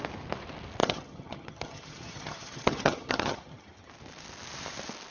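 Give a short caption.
Fireworks rockets and firecrackers going off all around: scattered sharp bangs.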